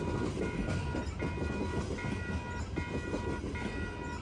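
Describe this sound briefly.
Loaded coal hopper cars of a long freight train rolling past: steady wheel-on-rail rumble with the clack of wheels over rail joints.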